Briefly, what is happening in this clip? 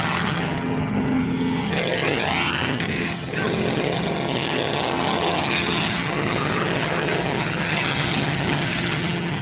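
Motorcycle engine running while riding, under steady wind and road noise, its pitch rising and falling a few times.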